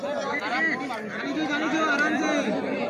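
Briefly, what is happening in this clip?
Many voices talking over one another throughout: a crowd of spectators chattering.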